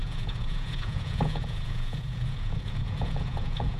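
Wind buffeting an action camera's microphone in a heavy, steady low rumble, over the rush of water breaking along the hull of a sailboat heeled under sail, with scattered light knocks.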